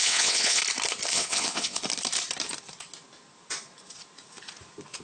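Trading card pack wrapper torn open and crinkled, a dense crackle lasting about two and a half seconds, followed by quieter handling of the cards with a single click.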